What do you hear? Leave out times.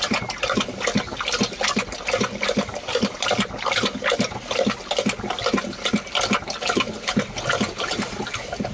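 Kangal dog lapping liquid from a bowl.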